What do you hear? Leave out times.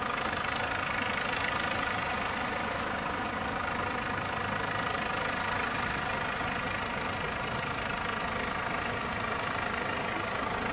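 Airbus H145 (BK117 D-2) helicopter hovering, its rotors and twin turboshaft engines running steadily at constant power, with a steady whine over the rotor noise.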